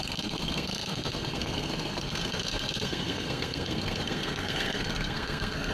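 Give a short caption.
A crowd of moped engines running at idle in a queue, a steady buzzing clatter.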